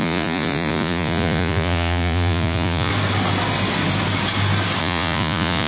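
Electric straight-knife cloth cutting machine running, a steady low motor hum with an even mechanical noise over it.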